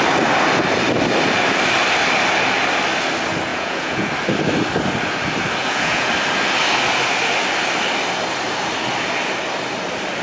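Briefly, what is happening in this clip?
Twin Pratt & Whitney PW150A turboprop engines of a Bombardier DHC8-Q400 running.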